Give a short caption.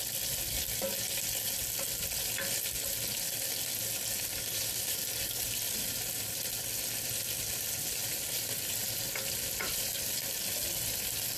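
Cubes of pressed tofu sizzling steadily as they fry in oil in a nonstick pot, with no spattering pops, because the tofu was pressed dry.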